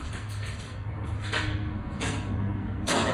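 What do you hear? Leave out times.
Workshop handling noise.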